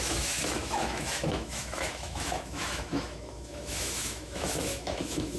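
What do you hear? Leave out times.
Scattered plastic clicks and knocks, with some soft rustling, from the parts of an Arno table fan being handled and fitted together.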